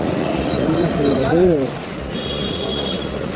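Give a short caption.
Busy street traffic heard from a slowly moving motorcycle: vehicle horns toot several times.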